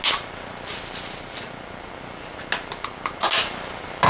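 A plastic supplement tub and its sealed lid being handled and worked at while trying to open it: a sharp plastic click about a quarter second in, a few faint ticks, then a louder short crackle of clicks near the end.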